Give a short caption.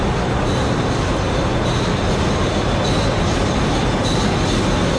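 Loud, steady engine-room machinery noise from a container ship's 62,000-horsepower slow-speed two-stroke diesel main engine running, together with the surrounding auxiliary machinery. It is a dense, even din with no breaks and no change in level.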